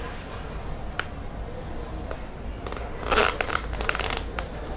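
Handling noises of an action-camera mount being set and pressed onto a helmet over soft epoxy putty: a light click about a second in, a cluster of rustling and scraping in the middle, and a few more small clicks near the end.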